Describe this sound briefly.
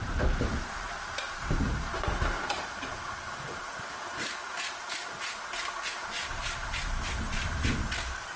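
Food sizzling in a frying pan on an electric stove while a spatula stirs it, with occasional scrapes and clicks against the pan and a few dull knocks.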